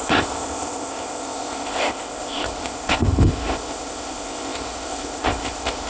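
Footsteps and wooden knocks on a plank deck, with a heavier double thump a little past two and a half seconds in, over a steady high-pitched drone of crickets or other insects.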